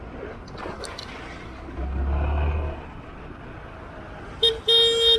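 A vehicle horn honks twice near the end, a short beep and then a longer one, over steady road and wind noise from riding in traffic. A low rumble swells and fades about one and a half seconds in.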